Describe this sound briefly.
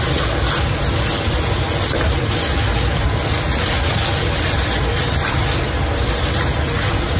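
Hands in thin plastic gloves rubbing marinade into a whole raw bird in a metal pot: soft crinkling and wet rubbing, with a few faint clicks, over a steady background hiss.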